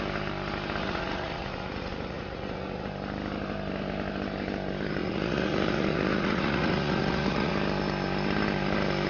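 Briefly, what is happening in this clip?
Husqvarna T540xp top-handle two-stroke chainsaw idling steadily.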